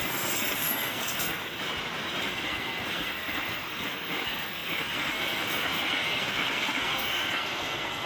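Coaches of a KAI passenger train rolling past: a steady, loud rush of steel wheels on the rails.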